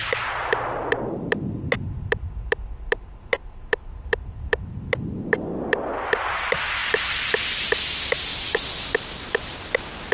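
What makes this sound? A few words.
metronome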